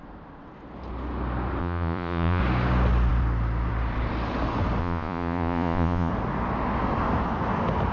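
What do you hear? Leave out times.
Road traffic passing close by in a steady stream of cars, tyre and engine noise swelling as each vehicle goes past.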